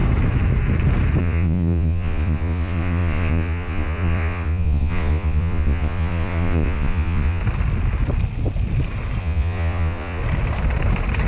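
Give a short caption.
Wind rushing over the microphone and mountain-bike tyres rolling over a loose gravel trail.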